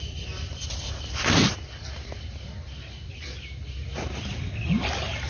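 Water splashing briefly and loudly about one and a half seconds in, then more softly near the end, over a steady high insect drone.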